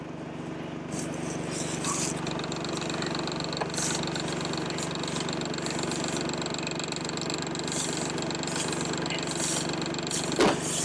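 An engine running steadily at an even speed, with a couple of loud bumps near the end.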